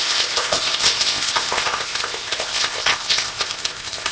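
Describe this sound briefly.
Scored duck breasts frying skin side down in hot olive oil in a cast iron skillet: a steady sizzle with many sharp crackling pops.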